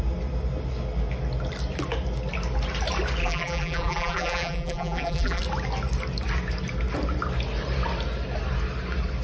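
Water splashing and sloshing in a hydro-dipping tank as a tumbler is pushed under and a gloved hand stirs the surface, busiest about four and a half seconds in, with dripping as the wet tumbler comes out. A steady low hum runs underneath.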